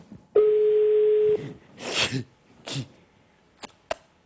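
Telephone ringback tone heard through the handset: a steady tone sounding for about a second, twice, about four seconds apart, over a thin line hiss. A short breathy sound and a few small clicks fall between the two rings.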